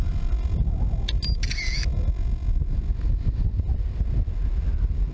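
Strong wind buffeting the microphone, a loud, uneven low rumble. About a second in, a brief burst of clicks and a short high chirp.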